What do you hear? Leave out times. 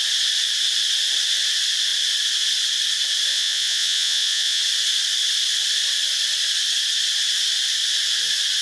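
Steady, unbroken high-pitched drone of an insect chorus.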